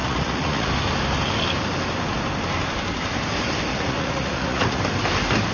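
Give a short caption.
WORLD crawler excavator's diesel engine running steadily as it digs in a wet pit.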